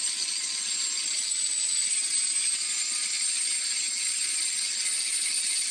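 Small LEGO Technic-type electric motor spinning a wheel with no load, giving a steady high whine and hiss. Its speed and pitch edge up as its supply is turned up from about 10 to 14 volts.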